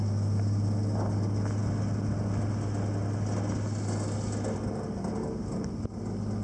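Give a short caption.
1950 Chevrolet 3100 pickup's inline-six engine idling steadily.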